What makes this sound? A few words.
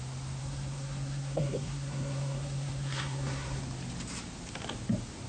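workshop handling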